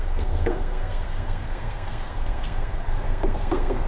Kos, Greece, rain and thunder
11 April